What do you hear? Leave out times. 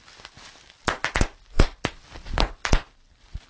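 Bubble wrap being popped: sharp pops, singly and in quick clusters, at irregular intervals with short pauses between.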